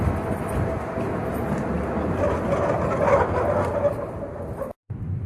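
Car driving, with road and engine noise inside the cabin that goes on steadily and swells a little midway. The sound cuts out abruptly near the end.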